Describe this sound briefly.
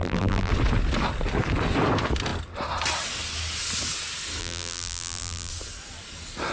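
A downhill mountain bike clattering and rattling over rocks, with wind rushing over the camera microphone.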